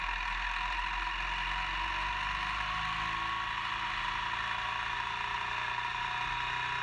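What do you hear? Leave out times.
Motorcycle riding at steady road speed through bends, its engine running with a high steady tone that drifts gently up and down, over a constant low rumble of wind and road noise.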